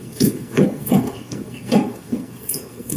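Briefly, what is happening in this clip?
Scattered light clicks, taps and knocks of painting tools and materials being handled at a worktable, irregular and unhurried.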